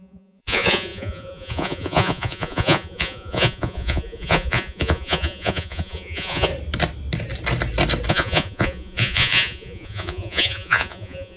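Red spatula scraping and tapping through dry cake mix in a bowl: a run of small, irregular scrapes and clicks, with a few louder clicks about nine seconds in.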